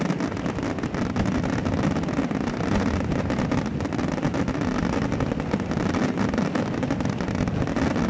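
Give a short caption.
A fireworks display, heard as a dense, continuous crackle of many small overlapping bursts with a steady low rumble beneath. No single big bang stands out.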